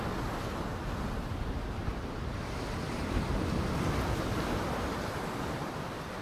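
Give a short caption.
Big storm waves surging and breaking.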